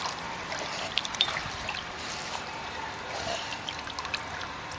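Pool water trickling and lapping, with small splashes, as a flat-coated retriever swims. A woman's voice starts right at the end.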